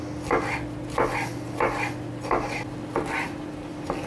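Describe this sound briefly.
Duck and plum slices sizzling in an electric frying pan, with a few knocks of a utensil stirring them.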